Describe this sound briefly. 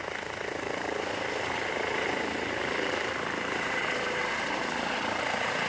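ADAC rescue helicopter lifting off and climbing away.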